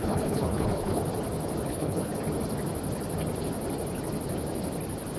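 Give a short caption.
Thunderstorm: a long low rumble of thunder slowly dying away under a steady hiss of rain and wind.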